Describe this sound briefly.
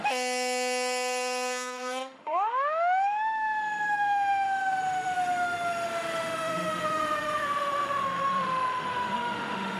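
Fire engine's diesel idling with a steady hum.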